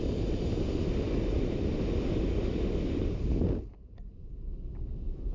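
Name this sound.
wind noise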